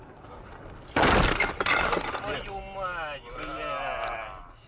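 A falling tree slams onto a car's windshield about half a second in: a sudden loud crash of impact and cracking glass that carries on for over a second. A person then cries out for about two seconds, and a short click follows near the end.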